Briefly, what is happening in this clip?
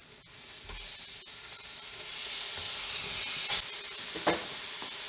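Salmon fillets sizzling in a George Foreman electric skillet as they are turned over with a spatula.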